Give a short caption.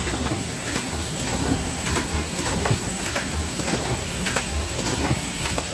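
Ecosystem Quick 106 thermal film laminator running in production, sheets feeding through.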